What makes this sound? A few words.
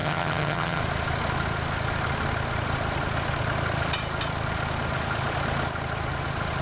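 tractor engine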